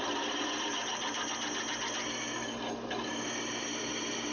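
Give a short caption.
Drill press running, its twist bit cutting a bolt hole through an iron pipe flange. A few small clicks come first.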